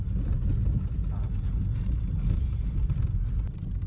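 Inside a moving car on a rough unpaved track: a steady low rumble of engine and tyre noise.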